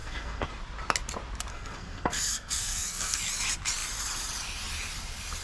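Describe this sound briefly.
Aerosol spray paint can hissing in long bursts as a black fill is sprayed on.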